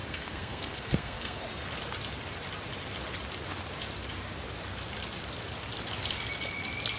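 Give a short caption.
Steady rain falling on grass and standing puddles.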